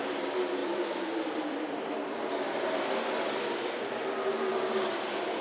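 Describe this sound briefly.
NASCAR Cup Series stock cars' V8 engines running at full throttle as a string of cars passes one after another. Each car's engine note drops in pitch as it goes by, and the overlapping engine notes keep the noise continuous.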